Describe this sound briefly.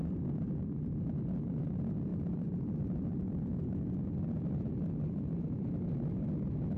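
Jet airliner's engines and rushing air heard inside the cabin at takeoff thrust: a loud, steady low rumble through the takeoff run and the climb-out.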